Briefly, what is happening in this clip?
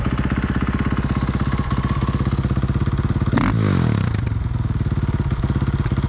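KTM 450 EXC Six Days single-cylinder four-stroke engine, fuel-injected, running through an Akrapovic silencer.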